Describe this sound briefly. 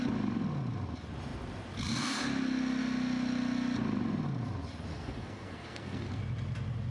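Mercedes-AMG S63 (W222) twin-turbo V8 revved while standing, through an OFK aftermarket exhaust.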